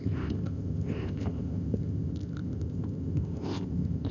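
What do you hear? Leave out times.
Person chewing crunchy Cinnamon Toasters cereal (off-brand Cinnamon Toast Crunch).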